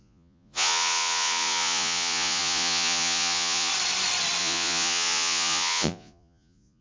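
Battery-powered mini chainsaw on a Makita 18V battery cutting through a small log. It runs for about five seconds with a steady motor whine that dips slightly in pitch as it bites, then stops suddenly with a sharp knock.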